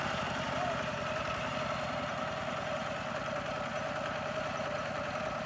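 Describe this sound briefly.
Kubota RT140 two-wheel tractor's single-cylinder diesel engine idling.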